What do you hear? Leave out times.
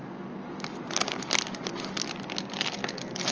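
Thin clear plastic packaging bag crinkling as hands handle a bagged plush toy, in irregular bursts of rustles and crackles.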